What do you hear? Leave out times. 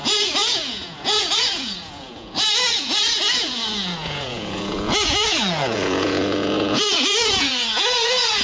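Novarossi .25 nitro truggy engine in a 1/8-scale TLR 8X-T truggy, revved hard again and again as the truggy is driven. Its high buzzing note climbs with the throttle and falls away each time it is let off. The engine is brand new and being run in.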